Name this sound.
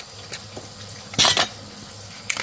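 bamboo shoot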